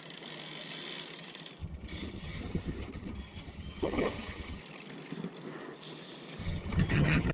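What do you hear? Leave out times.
Spinning reel being cranked in spells, a light whir with gear ticks, over a hiss of moving water.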